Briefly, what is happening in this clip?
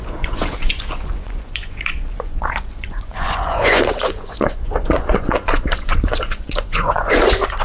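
Close-miked chewing and biting of braised octopus: irregular wet, sticky mouth clicks and smacks, with a few louder sucking bites scattered through.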